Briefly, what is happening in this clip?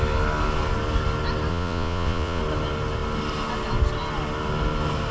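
A small motorboat's engine running steadily under way, with a constant droning hum over the rush of water and wind.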